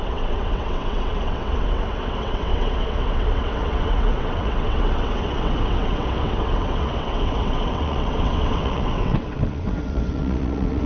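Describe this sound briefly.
Two BB 67400-family diesel-electric locomotives hauling a loaded steel-coil freight train.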